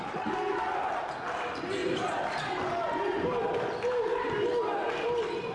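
Basketball being dribbled on a hardwood court during live play, repeated bounces under the voices of players and spectators in the gym.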